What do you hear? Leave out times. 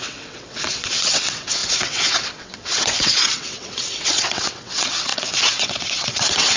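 Cardboard packaging of a small filter kit being handled and turned over in the hands.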